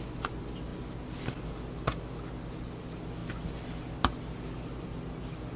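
A few light clicks and taps from hands handling a wool felt strip and ribbon, the sharpest about three and a half seconds in, over a steady low hum.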